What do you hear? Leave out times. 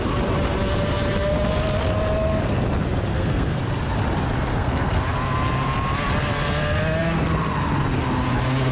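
Racing kart's two-stroke engine heard onboard.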